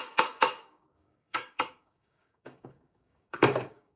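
Hammer tapping on the connecting rod bolts of a 1928 Ford Model A four-cylinder engine, sharp metal-on-metal strikes. There is a quick run of three in the first second, then a few more spaced out, then short bursts of clatter near the end. The blows knock the rod caps loose so the pistons can be driven out.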